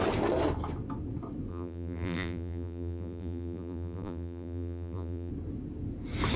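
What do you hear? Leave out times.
Hard plastic model-kit parts being handled.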